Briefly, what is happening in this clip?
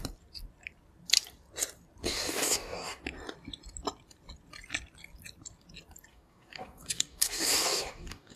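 Close-miked eating sounds of pork-bone and aged-kimchi stew (gamjatang): steady chewing and biting of tender meat and soft braised kimchi, with many small mouth clicks. Several longer, louder stretches of mouth noise stand out, about half a dozen over the span.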